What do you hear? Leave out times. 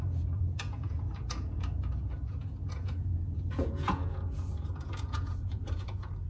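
Irregular small clicks and taps of brass banjo hardware being handled: a bracket hook is threaded through the wire armrest and a nut is started by hand at a bracket shoe. A low steady hum runs underneath.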